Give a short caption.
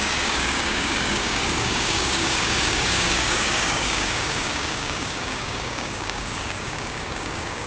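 Wet city street in steady rain: an even hiss of rain and tyres on wet road.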